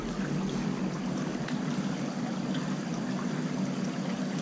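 Shallow creek water flowing over rocks and bedrock, a steady rush with a low steady hum underneath and one faint click about two seconds in.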